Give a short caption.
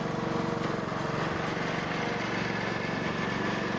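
Troy-Bilt Bronco riding mower's Kohler engine running steadily with the blades engaged, cutting tall grass.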